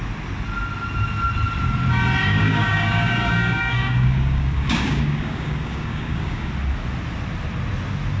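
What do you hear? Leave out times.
Busy road traffic at a roundabout: the engines of buses, minibuses and cars running and pulling through.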